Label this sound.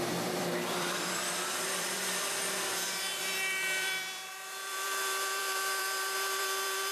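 router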